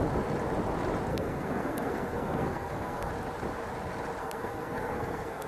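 Wind rushing over an action camera's microphone while riding a bicycle, with a steady rolling noise underneath and a few faint high ticks.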